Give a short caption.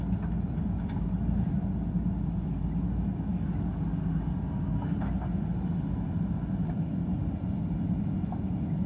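JCB backhoe loader's diesel engine running steadily under load while its backhoe arm works the soil, with a few sharp knocks now and then.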